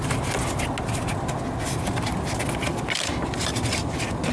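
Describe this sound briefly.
Hands handling the plastic cowl trim and wiring harness in a car's engine bay: scattered sharp plastic clicks and knocks.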